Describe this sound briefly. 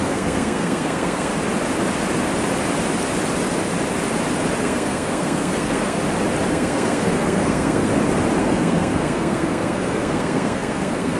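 Sea surf breaking on a sandy shore, a steady rushing wash that swells gently now and then.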